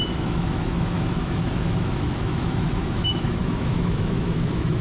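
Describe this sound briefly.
Steady drone of a freshly powered-up Haas VF-2SS CNC vertical mill.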